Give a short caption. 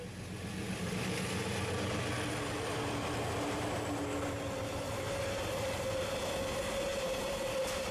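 Diesel-electric coal train passing.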